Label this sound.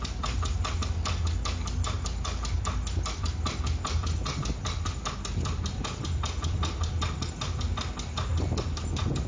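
gongs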